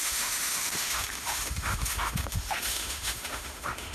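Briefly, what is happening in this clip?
Black Labrador retrievers running through dry fallen leaves.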